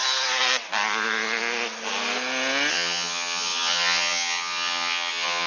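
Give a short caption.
Dirt bike engines revving and accelerating, their pitch climbing and dropping back again and again as they ride past.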